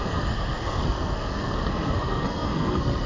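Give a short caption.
Wind buffeting the microphone while cruising on a longboard: a steady low rushing rumble with small swells in level.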